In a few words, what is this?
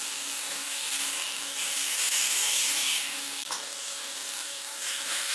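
electric drill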